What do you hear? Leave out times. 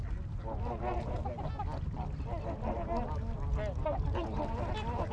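A mixed flock of Canada geese and trumpeter swans honking continuously.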